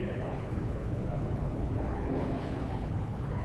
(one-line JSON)
{"title": "Ascolto il tuo cuore, città. I listen to your heart, city. Several chapters **SCROLL DOWN FOR ALL RECORDINGS** - Night with Brian Eno video in background in the time of COVID19 Soundscape", "date": "2020-11-11 22:41:00", "description": "\"Night with Brian Eno video in background in the time of COVID19\" Soundscape\nChapter CXL of Ascolto il tuo cuore, città. I listen to your heart, city\nWednesday November 11th 2020. Fixed position on an internal terrace at San Salvario district Turin, fifth day of new restrictive disposition due to the epidemic of COVID19.\nOn the terrace I was screening video “Brian Eno - Mistaken Memories Of Mediaeval Manhattan”\nStart at 10:41 p.m. end at 11:06 p.m. duration of recording 25’05”", "latitude": "45.06", "longitude": "7.69", "altitude": "245", "timezone": "Europe/Rome"}